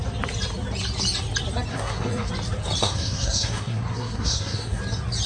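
Caged birds in an aviary chirping in many short, scattered calls over a low steady rumble.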